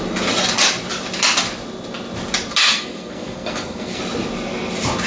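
Clear plastic clamshell berry container being handled and opened: a few sharp plastic clicks and crackles, the loudest about two and a half seconds in, over a steady low hum.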